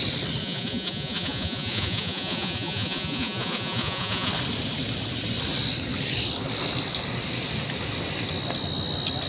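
Fish sizzling on a ridged grill pan over a portable gas stove: a steady hiss.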